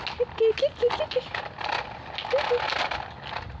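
Wooden push-along baby walker loaded with loose wooden blocks rolling over rough asphalt: a rapid, irregular clatter of its wheels and the rattling blocks.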